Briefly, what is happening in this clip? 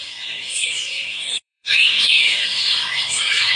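Many caged songbirds chirping and singing at once, a dense overlapping chorus of chirps and warbles.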